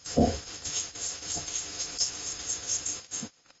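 Magnetic eyeliner bottle, capped, being shaken by hand: a soft knock, then a faint, quick, irregular rattle of small clicks that stops suddenly about three and a half seconds in.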